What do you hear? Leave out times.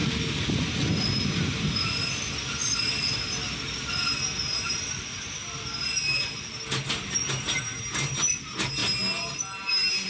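Express passenger train heard from aboard, rolling slowly into a station passing loop. Its wheels squeal in high thin tones.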